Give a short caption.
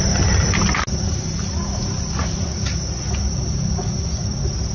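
Insects chirring in one steady high tone.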